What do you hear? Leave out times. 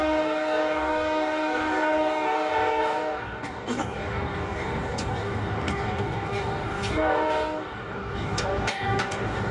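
Diesel locomotive air horn sounding the grade-crossing signal over the running engine.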